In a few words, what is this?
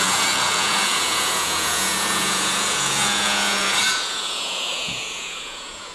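power saw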